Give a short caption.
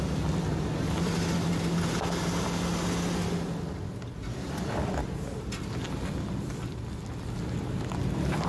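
2003 Nissan Pathfinder's 3.5-litre V6 running at low revs as the SUV crawls over dirt and rock.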